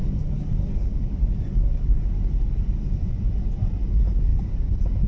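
Inside the cabin of a Boeing 737-800 with its CFM56 jet engines running: a loud, steady low rumble as the airliner moves along the ground.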